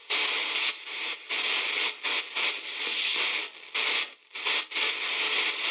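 KC-GhostBox ghost box app sweeping through its audio banks: choppy bursts of radio-like static that cut in and out every fraction of a second, with short gaps between them.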